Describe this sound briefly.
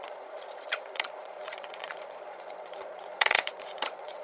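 Scattered metallic clinks and knocks as a car's front suspension arm and its bolts are worked and tapped into place with hand tools, over a faint steady hum. The sound drops out abruptly a few times.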